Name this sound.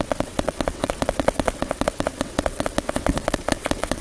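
tapping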